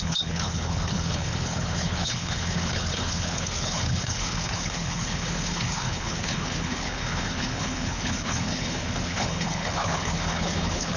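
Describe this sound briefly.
Miniature railway train running, heard from a passenger car: the locomotive's steady low drone, with irregular clicks and knocks from the wheels on the track.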